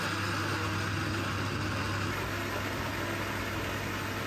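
Personal blender's motor switched on and running steadily at full speed, blending bananas into a smooth purée; a constant low hum under a loud whirring rush that cuts off abruptly when the button is released.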